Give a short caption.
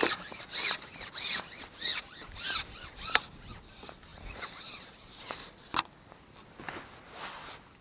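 A carbon fishing pole being shipped back hand over hand to bring in a hooked fish.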